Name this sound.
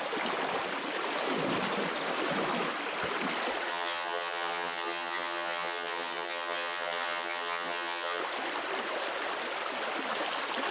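stream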